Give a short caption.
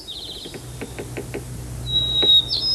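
Small birds chirping and trilling in the background.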